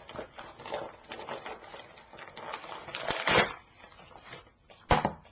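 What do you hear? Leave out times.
A yellow padded mailer being torn open and crinkled by hand.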